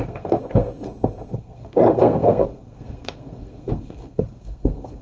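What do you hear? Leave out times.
Stamping supplies being handled on a craft table: a clear acrylic stamp block tapped onto an ink pad and pressed onto card. It is heard as scattered clicks and knocks.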